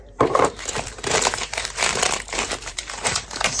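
Brown paper bag crinkling and rustling as the tape on it is undone and a candle is unwrapped. A sudden loud rustle about half a second in is the loudest moment, followed by steady crackly handling of the paper.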